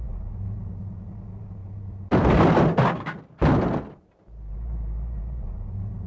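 Steady low rumble inside a car, with a loud noisy clatter in three or four quick pieces about two seconds in, lasting under two seconds.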